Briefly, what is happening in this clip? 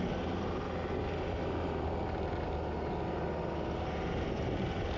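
Off-road vehicle engine running steadily while driving over a dirt and sand track.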